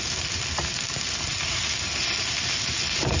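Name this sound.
frying food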